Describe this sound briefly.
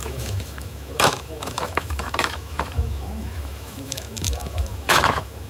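Small props, a plastic water bottle among them, being set down and knocking against a plastic tub: four sharp knocks with small rattles between.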